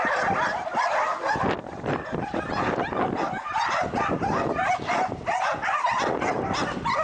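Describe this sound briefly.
Many kennelled dogs barking over one another in a dense, continuous chorus.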